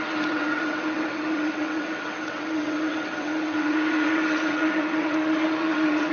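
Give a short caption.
Steady jet engine noise at an airport: a constant drone with an unchanging hum running through it.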